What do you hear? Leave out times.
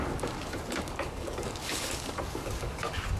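Car jack being worked to raise the front of a car, pressing against a wooden spacer block: irregular clicks, creaks and scrapes.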